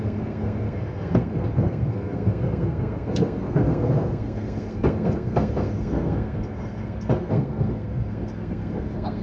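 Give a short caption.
Seibu 2000-series electric train (set 2085F) accelerating, heard from inside the car.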